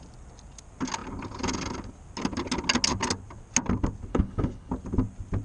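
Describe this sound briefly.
Hands-on work on a metal cab frame: irregular knocks, clunks and clatter as parts and a panel are handled and set against the frame, with rustling in between.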